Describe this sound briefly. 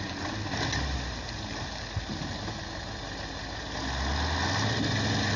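Dump truck's diesel engine running steadily while the tipper bed is raised and the load pours out.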